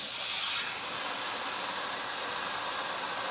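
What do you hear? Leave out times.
Plasma torch of a Tormach 1300PL CNC plasma table cutting metal plate.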